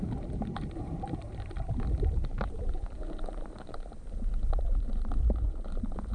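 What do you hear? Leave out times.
Underwater water noise picked up by a submerged action camera: a heavy, muffled low rumble with irregular gurgling and bubbling as the snorkeler swims.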